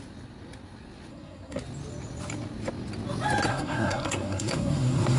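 Scattered small metal clicks and taps as hands work at a motorcycle battery's hold-down bracket and terminals. A rooster crows in the background about three and a half seconds in, and a low rumble swells toward the end.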